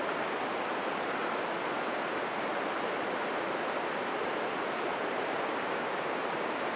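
Steady, even rushing noise of open sea and wind around a small boat, with no distinct events.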